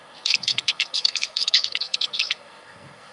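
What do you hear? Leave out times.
Computer keyboard typing in quick runs of keystrokes, with short pauses between the runs.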